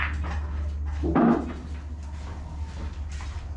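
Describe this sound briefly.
Pool balls being handled and set down on the table.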